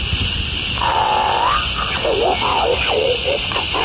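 Single-sideband voice from a 20 m amateur station coming through a Quansheng UV-K5 handheld's speaker over a steady hiss. The voice starts about a second in.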